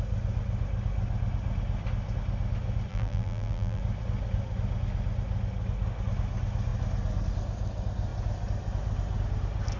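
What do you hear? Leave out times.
Harley-Davidson V-twin motorcycle engine running steadily at a low, even level, picked up by a phone mounted on the handlebars.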